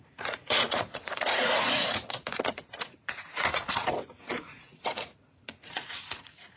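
Stampin' Trimmer's sliding blade cutting through cardstock: a few clicks, then a steady scraping slide of about a second and a half. Scattered clicks and paper rustles follow as the cut card is handled.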